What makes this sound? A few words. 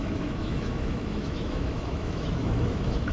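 traffic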